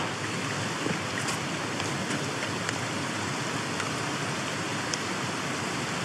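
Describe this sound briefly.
White water of a rocky mountain stream rushing and tumbling over small waterfalls, a steady noise that gets louder and quieter a few times.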